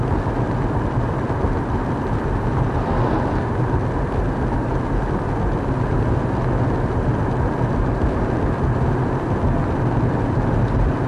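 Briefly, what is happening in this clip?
Steady road noise of a car being driven: engine and tyres running evenly, with no distinct events.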